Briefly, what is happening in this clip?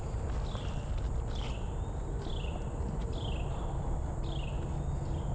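Footsteps and movement through the forest floor, with low rumbling handling noise.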